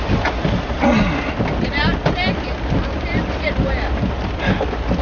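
Inside a vehicle cabin, the engine idles with a steady low hum. Muffled, indistinct voices and a few sharp taps sound over it.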